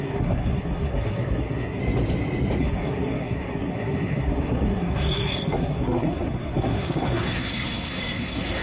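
Trenitalia Hitachi 'Rock' double-deck electric train rolling slowly past, with a steady low rumble and wheels clicking over rail joints. From about five seconds in, a high-pitched wheel squeal sets in and holds.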